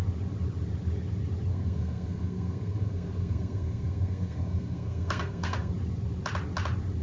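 Steady low hum, with a few short, sharp clicks in pairs near the end.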